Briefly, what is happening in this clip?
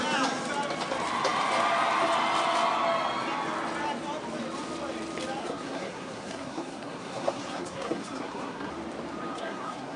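Indistinct chatter of several people talking, with no clear words.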